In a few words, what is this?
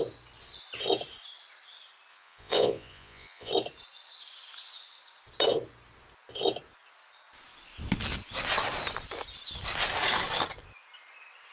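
clinking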